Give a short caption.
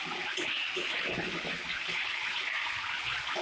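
Masala paste with chopped tomato sizzling in hot oil in a metal kadai. A spatula scrapes and knocks against the pan many times as it is stirred. The masala is being fried down until the oil separates.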